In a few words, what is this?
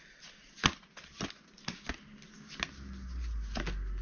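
playing cards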